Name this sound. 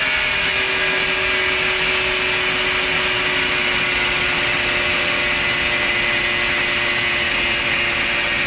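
angle grinder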